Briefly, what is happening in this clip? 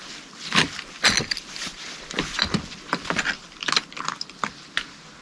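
Footsteps on loose lava-rock rubble: irregular crunches and the clink of stones shifting against each other.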